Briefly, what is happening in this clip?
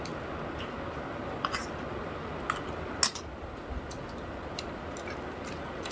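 Close-miked eating: scattered small clicks and crackles of chewing and handling food.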